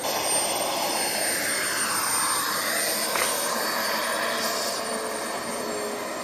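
Small turbine engine of a radio-controlled model jet running, a steady rush with a whine that dips and then rises in pitch. A brief click comes about three and a half seconds in.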